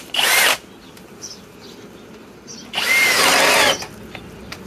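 Master Force Boost cordless hammer drill in high-speed gear boring a 1-inch spade bit into a wooden board. It runs in three short spurts, the longest about three seconds in; each opens with a rising whine and stops abruptly. The drill is cutting out under the load.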